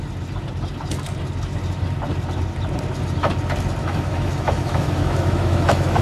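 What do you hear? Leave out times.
MÁV Mk48 diesel-hydraulic narrow-gauge locomotive passing with one carriage.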